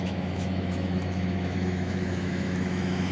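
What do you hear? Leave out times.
A steady low machine hum with a fixed pitch and a stack of overtones, growing gradually louder.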